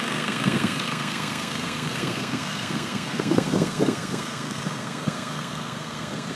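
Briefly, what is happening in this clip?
A small motor running steadily with a constant hum that eases off slightly over time.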